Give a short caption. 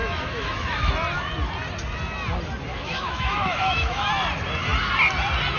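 Many voices calling and shouting at once across a sports field, players and sideline spectators during play, over an irregular low rumble.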